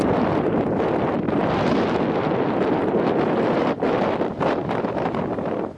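Wind buffeting the camera microphone outdoors: a loud, steady rushing with a brief dip about three and a half seconds in.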